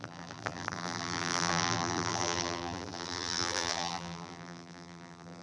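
A motorcycle driving past close by with a small van behind it, the engine and road noise swelling to a peak about two seconds in and then fading away.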